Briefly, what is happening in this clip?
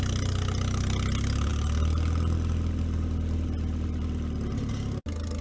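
International Harvester TD-6 crawler tractor's engine running steadily under load as it tows a drag through deep snow, a low even drone throughout.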